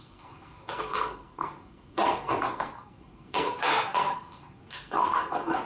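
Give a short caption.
Short bursts of close-up eating sounds.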